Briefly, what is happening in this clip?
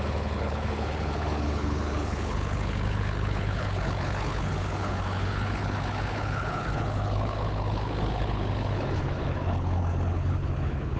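A procession of diesel farm tractors, including a Massey Ferguson and John Deeres, driving past one after another with engines running steadily. The engine note shifts as each tractor comes close and falls away as it passes.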